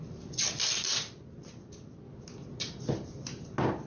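Handling noises from craft work: a loud, brief rasping scrape about half a second in, then several light clicks and a duller knock near the end.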